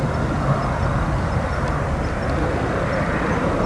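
Boeing 767-300 airliner's twin jet engines heard from a distance as it climbs away after takeoff: a steady, even rumble with no distinct tone.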